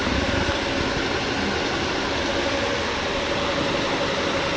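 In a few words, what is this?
air conditioner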